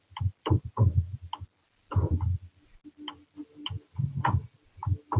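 A series of short, faint ticking sounds, about two or three a second and not evenly spaced.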